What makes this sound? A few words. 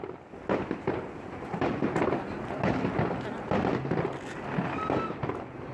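fireworks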